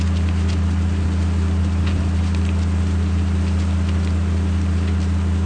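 A steady, loud low engine drone, with the burning wooden buildings crackling and snapping in many short, sharp pops over it.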